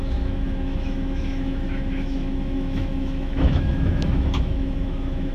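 Detroit People Mover car (UTDC ICTS Mark I automated train) running on its elevated track, heard from inside: a steady rumble with a steady hum. A louder bump comes about halfway, followed by a couple of sharp clicks.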